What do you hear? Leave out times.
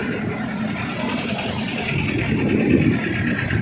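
Ro-ro car ferry's engines running as it manoeuvres, heard across the water as a steady low rumble with a faint whine that drifts slowly in pitch.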